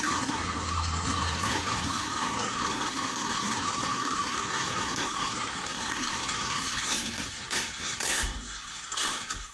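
Battery-powered toy train's small motor and gears whirring steadily as it runs along plastic track, dying away about three quarters of the way through. A few sharp plastic clacks follow near the end.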